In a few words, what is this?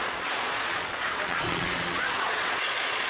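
ice skates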